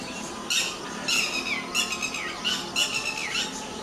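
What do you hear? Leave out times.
Red-wattled lapwing giving its shrill alarm calls in a rapid, repeated series, each call dropping in pitch. These are mobbing calls aimed at the dogs.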